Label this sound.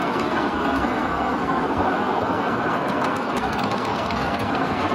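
model train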